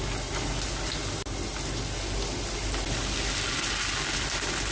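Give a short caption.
Breadcrumb-coated shrimp frying in hot oil: a steady sizzle full of small crackles and pops.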